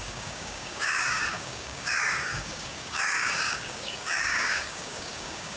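A crow cawing four times, harsh calls evenly spaced about a second apart.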